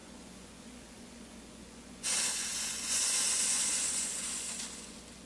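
Flux and molten solder sizzling under the hot tip of a Hakko FX-601 soldering iron as solder is melted onto a stained-glass seam. The sizzle starts suddenly about two seconds in and fades out near the end.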